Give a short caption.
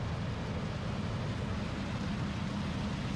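John Deere combine harvesting standing corn close by.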